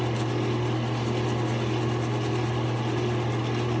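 A steady low mechanical hum, with the faint swish of a silvertip badger shaving brush working lather over the face.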